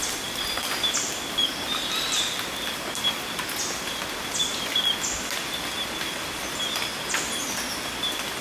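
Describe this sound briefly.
Cloud-forest ambience in fog.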